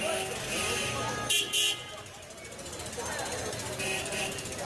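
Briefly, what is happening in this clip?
Busy street ambience: people talking over traffic rumble, with several short vehicle horn toots.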